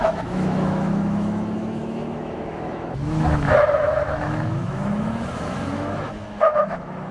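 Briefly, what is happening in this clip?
Jeep Gladiator's 3.6-litre V6, with a manual gearbox, pulling at full throttle on a 0-60 mph run.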